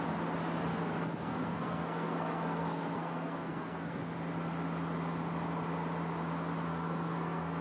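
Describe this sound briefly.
Steady rumble of traffic and railway noise with a constant low hum.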